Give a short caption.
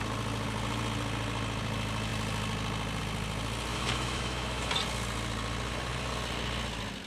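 JCB backhoe loader's diesel engine running steadily while the machine works soil.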